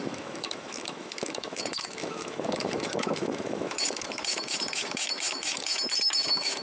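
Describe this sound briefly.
Socket ratchet clicking in quick runs, with metal tools clinking, as the 18 mm bolts and nuts of a new driveshaft flex coupling are done up against a spanner.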